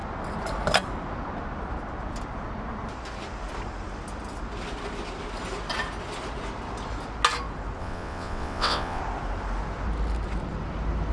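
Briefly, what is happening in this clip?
Busy street-market ambience: a steady low rumble and hubbub, with a few sharp clicks and knocks of the kind that utensils or equipment make at a food stall.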